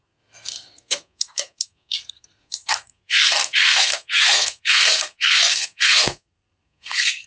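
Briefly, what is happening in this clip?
Small magnetic balls clicking and rattling against one another in short irregular bursts, with single sharp clicks and pauses between them.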